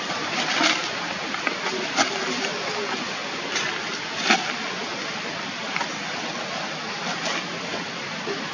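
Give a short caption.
Steady outdoor background hiss with a few short, sharp clicks or rustles scattered through it.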